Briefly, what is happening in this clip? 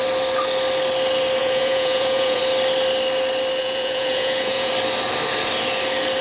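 Axminster AW1950B bandsaw running while a pine block is cut to shape.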